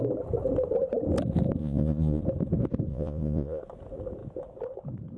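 Underwater sound picked up by a waterproof compact camera while snorkeling: a dense crackle of short clicks over a low water rumble, with a steady hum at a middle pitch. It cuts off abruptly near the end.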